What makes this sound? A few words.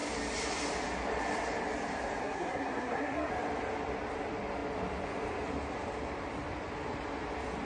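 subway train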